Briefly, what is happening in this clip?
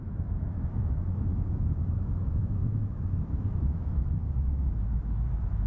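Boeing 737 airliner's jet engines on final approach to land, a steady low rumble.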